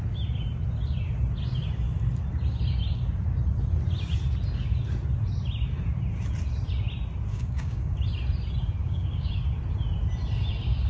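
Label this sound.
bird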